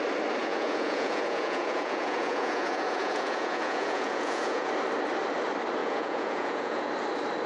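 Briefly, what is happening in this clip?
Renfe Series 450 double-deck electric commuter train pulling out and running past, a steady loud rumble of wheels on the rails.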